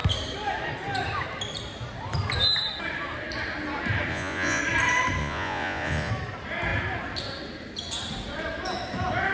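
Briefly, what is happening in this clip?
Basketball bouncing on a hardwood gym floor during play, repeated thuds echoing in a large hall, under the voices of players and spectators.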